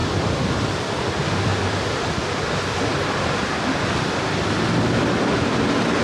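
A yacht under way: a steady rush of water along the hull and wind noise, with a low, steady engine hum underneath.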